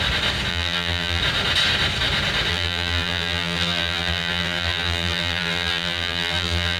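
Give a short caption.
SB7 spirit box sweeping through radio frequencies.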